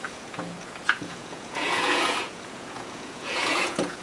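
A 45 mm rotary cutter and acrylic ruler working quilting fabric on a cutting mat. A few light clicks come in the first second, then two scraping rasps, one in the middle and a shorter one near the end.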